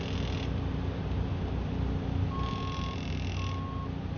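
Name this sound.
reversing alarm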